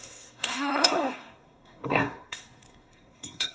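A ceramic bowl and a metal fork clinking and scraping as the bowl is handled on a table, with a few sharp clicks near the end.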